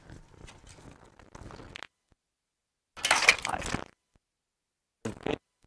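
A washing machine's wiring harness and plastic connectors being handled and pulled loose: faint rustling of wires, then a loud crackling, crunching burst of plastic about a second long a little past halfway, and a shorter clack about a second later.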